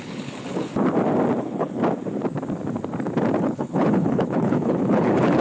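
Wind buffeting the phone's microphone in uneven gusts, a loud rushing noise.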